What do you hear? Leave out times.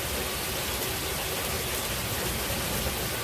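Steady thunderstorm rain falling: an even, unbroken hiss of rain with fine scattered drop ticks.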